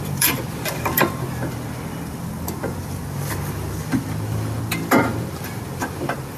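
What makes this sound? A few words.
brake caliper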